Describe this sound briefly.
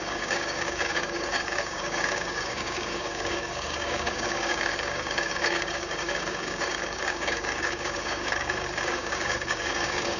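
An electric drill boring holes into small pieces of wood held in a metal drilling jig.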